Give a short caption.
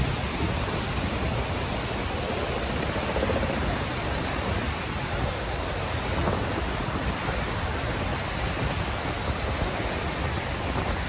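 Steady roar of Iguaçu Falls, falling and churning water heard close to the cascades.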